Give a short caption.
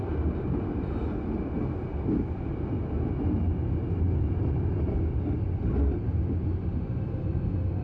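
Hankyu 8000-series electric multiple unit running, heard from inside the car: a continuous rumble of wheels on rail and traction equipment.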